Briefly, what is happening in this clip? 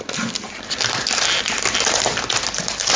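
Foil Pokémon booster pack wrapper being torn open and crinkled by hand.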